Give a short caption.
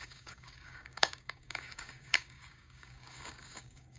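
Album packaging being opened and handled: crinkling and tearing.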